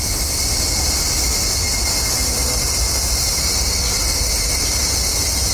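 Evening insect chorus: a steady, shrill high-pitched hiss over a low rumble.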